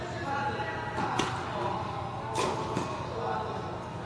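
Tennis ball being struck and bouncing during a rally on an indoor court: two sharp pops a little over a second apart, with background chatter from people nearby.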